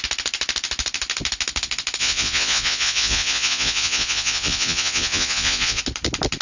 Sound effects > Other
TOONShake-Samsung Galaxy Smartphone, CU Teeth Chattering Nicholas Judy TDC
Teeth chattering. Recorded at Dollar Tree.
Phone-recording, teeth, chatter